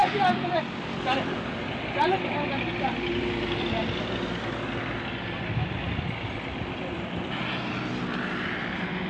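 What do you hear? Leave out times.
Diesel engine of a Volvo EW130 wheeled excavator running steadily as it works.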